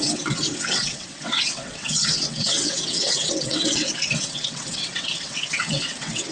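Tap water running and splashing over sliced cucumber being rinsed in a sink to wash off the excess salt from dehydrating it.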